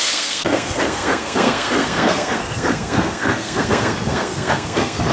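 Steam locomotive hissing steam, then after about a second a sudden change to a steady rhythm of loud exhaust beats, about three a second, as it moves slowly with steam escaping near the wheels.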